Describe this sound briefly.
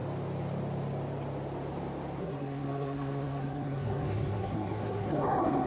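Steady low mechanical hum of running barn machinery.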